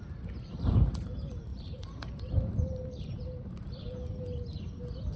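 Birds in the background, with a dove cooing in a series of low notes through the second half and small birds chirping. Two low rushes of sound come about a half and two and a half seconds in.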